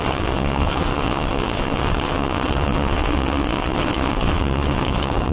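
Wind buffeting the microphone over the rumble and rattle of a mountain bike riding a dirt trail, with scattered small clicks.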